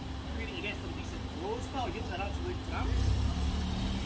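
A motor vehicle engine running with a steady low hum, under faint voices in the background. The low rumble grows louder about three seconds in.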